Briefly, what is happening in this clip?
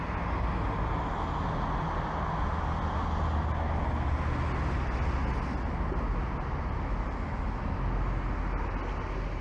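Longboard wheels rolling over asphalt and paving slabs: a steady rolling roar with a low rumble that swells and eases.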